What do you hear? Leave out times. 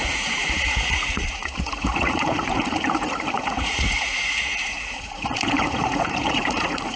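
Scuba diver's breathing heard underwater.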